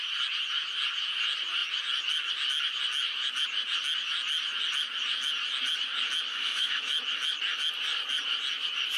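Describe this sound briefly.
A large chorus of frogs croaking together, a dense, steady stream of rapid, overlapping high-pitched calls with no pause.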